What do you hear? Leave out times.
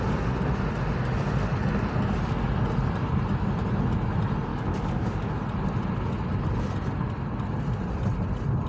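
Steady road and engine noise heard inside a car's cabin while driving on the freeway.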